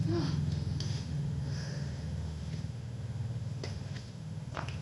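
A few sharp clicks of a badminton racket striking a shuttlecock: one about a second in, another near four seconds, and a quick pair near the end. A steady low hum runs underneath.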